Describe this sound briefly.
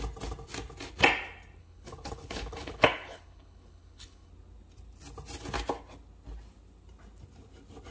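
Kitchen knife dicing a peeled onion on a wooden cutting board: irregular knocks of the blade on the board, a few of them sharper, with soft slicing and scraping between.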